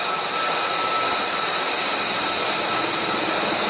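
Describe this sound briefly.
Steady machine whine of several high tones over a constant rushing noise.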